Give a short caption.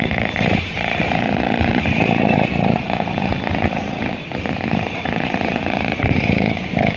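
Domestic orange-and-white cat purring steadily close to the microphone.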